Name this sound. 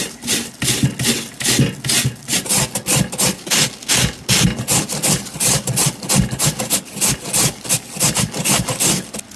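potato grater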